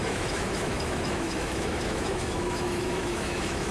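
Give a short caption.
Loaded coal hopper cars of a freight train rolling past through a grade crossing, the wheels clattering over the rails with a wavering squeal. Under it.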